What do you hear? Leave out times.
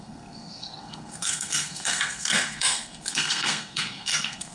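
Flat-blade screwdriver clicking and scraping on the cylinder studs and old head gasket of a Honda CB550 engine as the gasket is pried loose.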